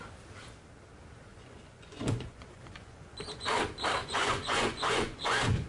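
Cordless drill/driver driving a self-piercing screw through the recessed can's sheet-metal brace: one short burst, then a run of about six short bursts, two or three a second, near the end.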